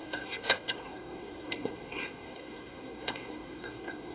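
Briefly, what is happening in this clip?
A metal spoon clinking and scraping irregularly against a steel karahi as fried chicken pakoras are lifted out of the hot oil, over a faint sizzle of frying.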